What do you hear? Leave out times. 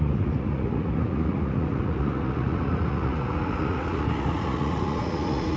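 Battery-electric city bus driving slowly past close by: a steady whirring run of the electric drive over a low rumble.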